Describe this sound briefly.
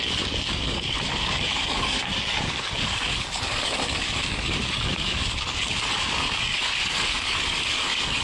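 Mountain bike descending a dry leaf-covered dirt trail at speed: steady wind rush on the action camera's microphone, mixed with the rolling noise of the tyres over leaves and dirt and short jolts from bumps in the trail.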